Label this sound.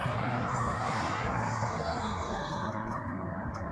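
traffic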